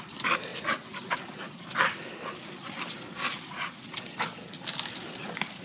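A dog panting and whimpering in short, irregular bursts as it leaps up at a rope swing hanging from a tree, with sharp rustles and clicks between.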